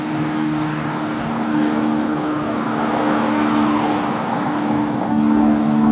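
A car passing on a nearby residential street: engine and tyre noise that swells and peaks near the end, over a steady low hum.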